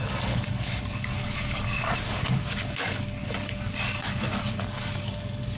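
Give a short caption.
Hands peeling the tough outer bracts off a banana flower: a few separate crisp clicks and rustles over a low steady hum.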